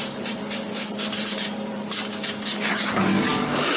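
Handwriting on paper: short, scratchy strokes coming in an irregular run. Near the end a brief voice sound rises over it and is the loudest thing heard.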